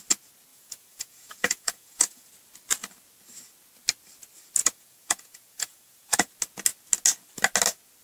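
Irregular small clicks and taps of a metal crochet hook against the plastic pegs of a Rainbow Loom and the rubber bands on them as the bands are hooked, coming thicker near the end.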